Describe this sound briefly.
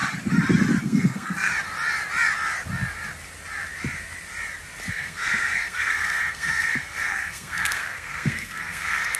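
Many crows cawing together in a dense, overlapping chorus that does not let up, with scattered short low thumps beneath it.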